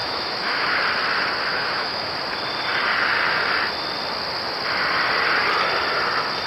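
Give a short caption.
Night insect chorus: crickets trilling in a steady, high-pitched drone.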